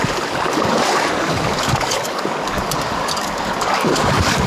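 Fast-flowing trout stream rushing over a riffle close by, with a few brief clicks and knocks on top.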